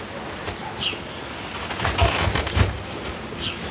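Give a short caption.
Rabbits shuffling and rustling about in dry straw in a wooden hutch.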